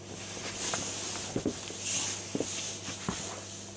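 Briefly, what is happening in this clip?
Feet stepping out of slide sandals and into a pair of Air Jordan 7 sneakers on carpet: a handful of short thumps.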